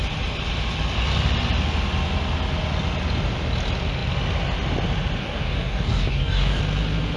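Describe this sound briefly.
Engines of a line of vintage John Deere and Farmall tractors running at low speed as they drive past one after another, a steady low engine sound throughout.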